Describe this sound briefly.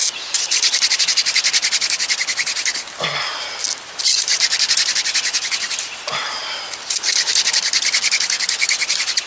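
Hand drill friction fire: a wooden spindle spun back and forth between the palms, its tip grinding into a wooden fireboard with a fast, steady rasping rub. The rub is broken by a few short pauses. The spindle is heating the board and grinding out wood dust toward an ember.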